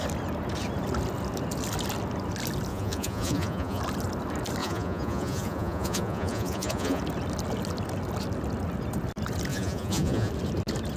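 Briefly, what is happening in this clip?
A gill net being hauled by hand over the side of a wooden boat: a steady wash of water with scattered small clicks and rustles, and a few sharper knocks.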